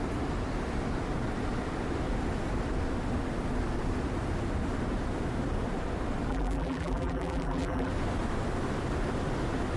Montreal: Lucien L`allier to Bonaventure - Lucien L`allier to Bonaventure
equipment used: Ipod Nano with Belkin TuneTalk
Getting on the metro and riding to Bonaventure